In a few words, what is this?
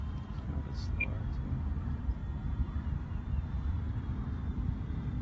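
RC airplane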